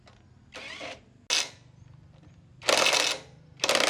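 Hitachi cordless impact wrench hammering on a bolt of a 15 hp diesel engine in a few short bursts, the two loudest, each about half a second, near the end.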